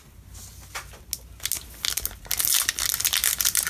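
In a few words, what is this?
card wrapper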